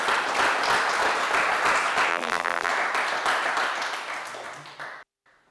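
Audience applauding, a dense patter of many hands clapping that eases slightly and then cuts off abruptly about four and a half seconds in.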